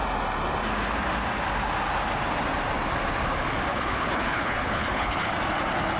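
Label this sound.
truck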